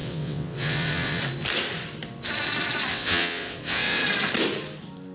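Cordless DeWalt 18 V drill-driver spinning a socket onto the main bearing cap bolts of an engine block. It runs in four bursts of a second or less, each a fast rattling whir, with short pauses between them.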